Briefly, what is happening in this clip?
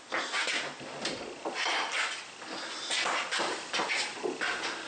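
Irregular wooden knocking and clattering as a heavy workbench top is worked loose from its base with wedges and a pry bar.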